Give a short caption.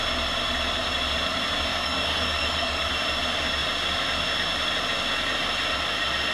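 MiG-15 jet engine running steadily: a constant whine made of many steady tones over a heavy low rumble, with no rise or fall in pitch.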